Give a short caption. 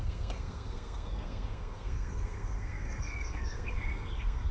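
Wind rumbling on the microphone, with birds singing.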